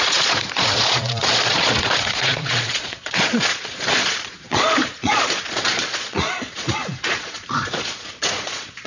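Footsteps crunching through dry fallen leaves, loud at first and growing fainter as the walker moves away.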